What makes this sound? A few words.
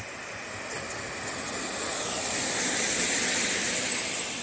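passenger train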